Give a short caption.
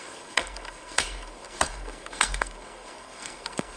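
Fällkniven A1 fixed-blade knife chopping into a thin dead sapling.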